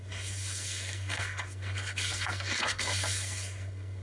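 A page of a hardcover picture book being turned by hand: a soft paper rustle lasting about three seconds, with a few light clicks as the page is handled.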